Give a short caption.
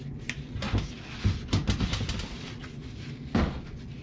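Black plastic washing-machine drain-pump housing handled and knocked against a bench while being wiped out with paper towel: scattered sharp clicks and knocks, with rubbing and rustling of the paper towel, over a steady low hum.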